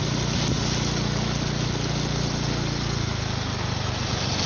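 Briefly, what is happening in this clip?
Engine of the vehicle carrying the camera, running steadily under load as it climbs a hill.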